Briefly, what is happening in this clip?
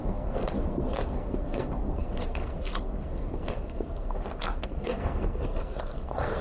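Close-miked chewing and biting as a man eats string bean adobo and rice by hand: wet mouth sounds broken by frequent irregular sharp clicks and crunches.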